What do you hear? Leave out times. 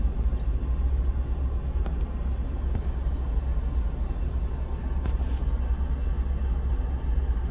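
Steady low rumble heard from inside a stopped car's cabin as a long Union Pacific freight train of covered hopper cars rolls past, mixed with the car's own idle.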